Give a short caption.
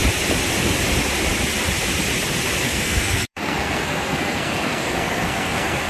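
Waterfall cascading over sandstone rocks: a steady rush of falling water.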